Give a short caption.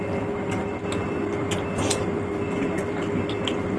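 Close-up eating sounds: chewing and wet squishing as rice and fish curry are mixed and eaten by hand, with scattered sharp mouth and lip clicks over a steady low hum.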